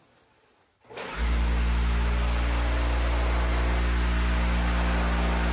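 A 1.75-horsepower induction motor, powered by the inverter, switches on about half a second in. It comes up to speed almost at once and then runs steadily with a loud low hum and whir.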